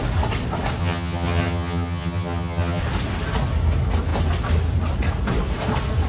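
A dog pawing at the water in a plastic kiddie pool, splashing again and again.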